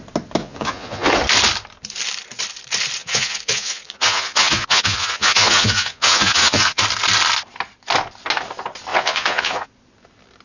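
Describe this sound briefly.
Unboxing a brick construction set: sealed plastic parts bags crinkling and rustling, with sharp clicks and knocks of the cardboard box and bagged bricks. There is a short lull.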